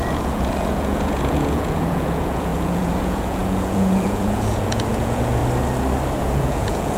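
Reims Cessna F172N Skyhawk's four-cylinder Lycoming piston engine and propeller droning as the plane flies over, the pitch drifting slowly as it passes.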